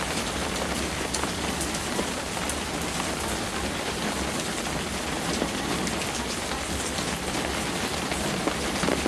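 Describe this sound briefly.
Steady rain falling: an even hiss made of many small drop ticks, with a few louder drops now and then.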